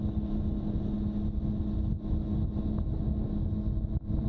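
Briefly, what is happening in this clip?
Motorcycle engine running steadily at about 50 km/h, a constant hum with no revving, over road and wind rumble on the microphone.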